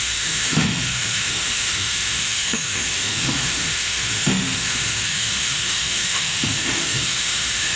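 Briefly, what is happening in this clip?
Automatic ball valve assembly machine running.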